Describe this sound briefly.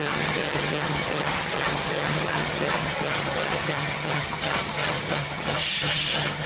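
LMS Stanier Class 5 4-6-0 steam locomotive No 44932 pulling away.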